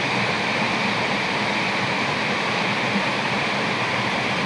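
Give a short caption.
A small woodland stream rushing steadily over rocks and little cascades.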